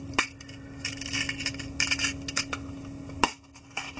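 Small hard objects being handled as a fly-tying hook is fetched: a sharp click near the start and another near the end, with light rustling and small clicks between, over a steady low hum.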